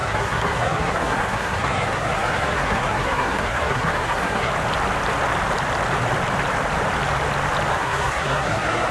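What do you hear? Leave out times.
Shallow river water flowing over a rocky bed, a steady rushing with no breaks.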